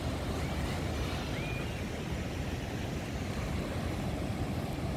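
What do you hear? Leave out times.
Atlantic surf breaking and washing over a rocky shore, a steady rushing noise with wind rumbling on the microphone.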